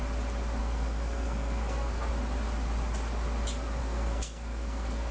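Loud, steady low electrical hum with hiss and a faint steady whine, the background noise of the recording. A few faint short clicks come between about two and a half and four seconds in, with a brief dip in level near the last one.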